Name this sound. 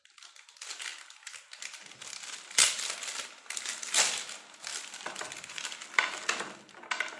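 plastic packaging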